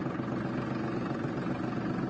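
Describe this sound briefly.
Tractor engine running steadily with a rapid, even pulse.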